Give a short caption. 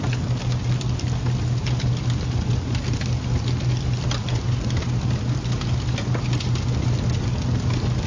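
Steady ambient soundscape: a constant low hum under a hiss, broken by scattered sharp crackles.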